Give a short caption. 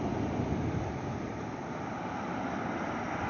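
Ocean surf breaking and washing up the sand, with wind buffeting the microphone.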